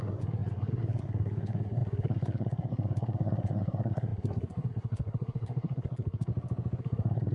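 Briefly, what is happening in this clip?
Motorcycle engine running steadily at low revs, its level dipping and rising a few times.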